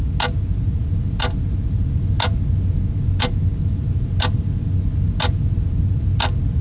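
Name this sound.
wall clock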